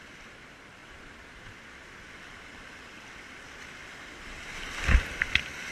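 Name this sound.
river rapids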